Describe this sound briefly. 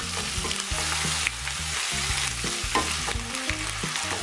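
Ground onion, ginger and garlic paste sizzling in hot oil in a non-stick pan while a wooden spatula stirs and scrapes it, with frequent clicks of the spatula on the pan.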